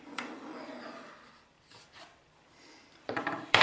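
Pencil drawing a light line along a steel combination-square blade on plywood, a faint scratching in the first second or so. Near the end, a louder knock and clatter of a metal square being handled and set down on the plywood.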